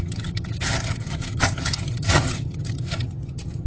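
A plastic baseball-card pack wrapper being torn open and crinkled, a run of sharp crackles with two louder rips. The crackling stops about three seconds in, as the cards are slid out.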